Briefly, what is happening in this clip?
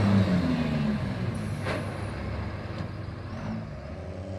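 Diesel pickup truck engine at full throttle under load on a truck pull: a loud, steady high-revving drone that wavers slightly.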